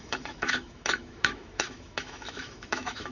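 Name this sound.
propeller nut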